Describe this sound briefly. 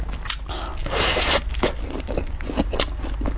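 Close-miked eating.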